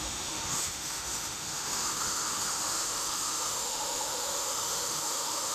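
Electric mixer grinder running steadily, its blade spinning a thick paste in an open stainless-steel jar while water is poured in.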